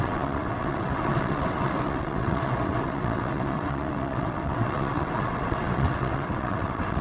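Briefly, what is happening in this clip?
Steady, unbroken motor-vehicle noise, with no clear start, stop or change in pitch.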